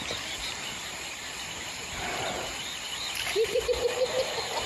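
Riverside jungle ambience: a steady insect buzz with faint high bird chirps. About three and a half seconds in, a bird gives a quick series of about six low notes.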